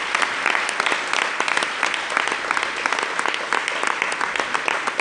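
Audience applause: many people clapping, with a few close, sharp claps standing out from the dense patter.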